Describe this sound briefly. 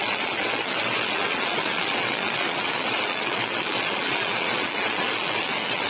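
Rain-swollen river in heavy flow, its muddy water running fast and churning white along a concrete bank: a steady, even rush of water.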